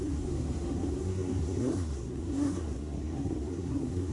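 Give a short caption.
Dirt late model race car V8 engines running hard.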